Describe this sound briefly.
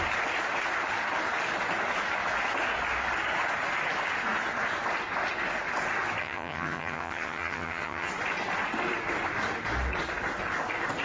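Audience applauding, starting suddenly right after a moment of quiet and going on steadily.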